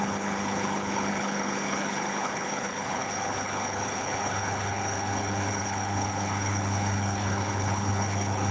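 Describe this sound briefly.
XYZ SMX3500 CNC milling machine running steadily.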